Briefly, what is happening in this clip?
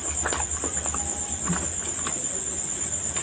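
Eating sounds of a man eating rice and curry by hand: chewing, lip smacks and soft sticky clicks of fingers and mouth.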